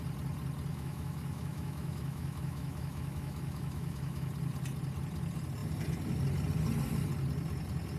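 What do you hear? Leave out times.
Off-road truck engine running steadily at low revs as the truck crawls slowly over rough ground.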